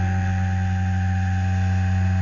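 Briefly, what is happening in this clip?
HobbyZone Super Cub LP's electric motor and propeller running at a steady throttle in flight: a constant hum with higher, level tones over it, heard through a camera mounted on the plane.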